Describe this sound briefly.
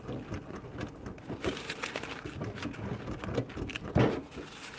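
Cold butter being grated on a stainless steel box grater into a bowl of flour: repeated scraping strokes.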